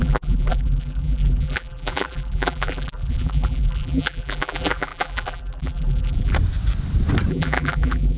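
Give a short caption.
Skateboard on rough asphalt: its wheels rolling with a low rumble, broken by many sharp clacks as the deck is popped, flipped and slapped down during kickflip attempts.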